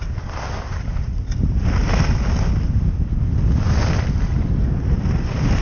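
Heavy wind rumble on an action camera's microphone during a fast downhill ski run, with the hiss of skis on snow swelling about every two seconds.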